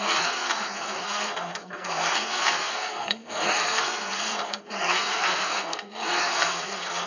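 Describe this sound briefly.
Domestic flatbed knitting machine carriage being pushed back and forth across the needle bed, each pass a rasping, clattering sweep of the needles.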